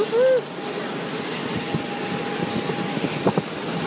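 Aircraft engine noise on an airport apron: a steady rumble with a steady whining tone through it. A short hum of a woman's voice right at the start, and two sharp clicks about three and a half seconds in.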